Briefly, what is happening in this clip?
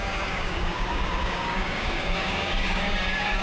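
Two small racing kart engines, buzzing close together as the karts lap the circuit, their pitch rising on each straight and dropping into the corners again and again.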